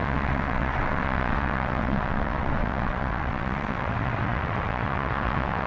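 Steady rush and rumble of road traffic, with no single vehicle standing out.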